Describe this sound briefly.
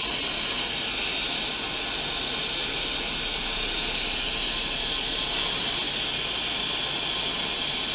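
Six short hissing blasts from a can of compressed air.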